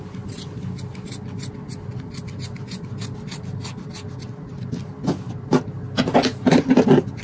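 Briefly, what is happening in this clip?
Scissors snipping through fabric and interfacing seam allowance as it is trimmed.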